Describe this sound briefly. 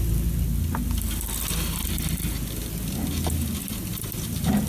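Fishing reel being cranked against a hooked fish.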